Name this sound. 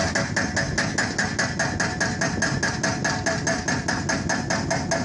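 hydraulic breaker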